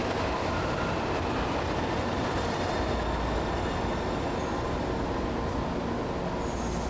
Av. Paulista - Bela Vista, São Paulo - SP, 01310-200, Brasil - São Paulos Subway - Consolação
Inside Consolacão Subway station at Paulista Avenue, São Paulo, Brazil. Recorded with TASCAM DR-40 with internal microphones.